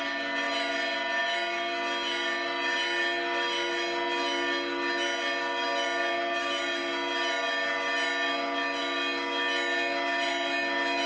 Alghero Sassari, Italy - Belfry of the Cathedral
I had made a number of attempts to record these church bells from our hotel room window but either didn't have my minidisc ready or just missed completely. I took a few days before we realized that they were ringing at 7:40 PM every evening. Kind of a strange time but I finally made the recording.
8 August 2005, 01:05